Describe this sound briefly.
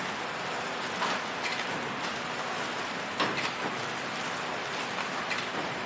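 Horizontal flow-pack wrapping machine running steadily: a continuous mechanical whir and hiss with irregular sharp clicks and knocks from its moving parts as trays of buns pass through.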